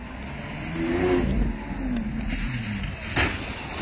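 Supercar engine revving hard as the car accelerates along the street, its pitch rising and falling. A single sharp crack sounds about three seconds in.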